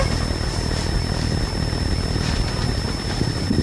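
Low room noise in a lecture hall during a pause in the Q&A, with a faint, steady high-pitched whine throughout. There is a brief held tone at the very start and a few soft knocks near the end.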